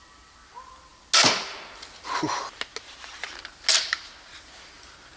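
Compound crossbow firing a bolt with a sharp, loud snap, followed about a second later by a weaker impact sound. A second loud snap comes near the end, with a few small clicks between.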